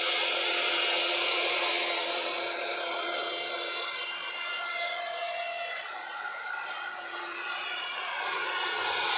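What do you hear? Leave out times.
Edico electric plunge router running at speed, a steady high whine, with the rasping noise of its bit carving a relief pattern into a wooden door panel.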